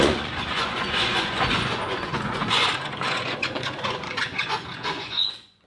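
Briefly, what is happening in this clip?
Mechanical clatter thick with irregular clicks and knocks.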